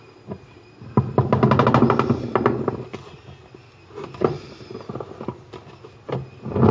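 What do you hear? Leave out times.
Plastic pulsator in a semi-automatic washing machine's wash tub being turned and handled by hand, giving irregular bursts of rumbling, grinding noise with a low hum.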